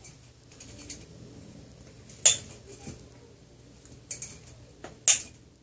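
Scissors snipping off the excess tails of plastic cable ties: two sharp snips about three seconds apart, with a couple of fainter clicks between them amid light handling of the plastic grid and screen.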